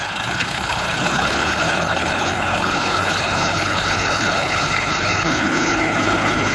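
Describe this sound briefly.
Massey Ferguson 385 tractor's diesel engine running steadily as it pulls a tine cultivator through the soil.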